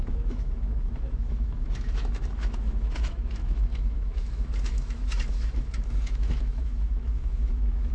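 Steady low rumble of wind and movement noise on a travelling camera's microphone, with scattered light clicks and rattles between about one and a half and six and a half seconds in.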